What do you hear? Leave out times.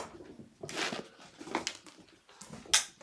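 Kittens scrambling and pouncing after a wand toy among scattered toys.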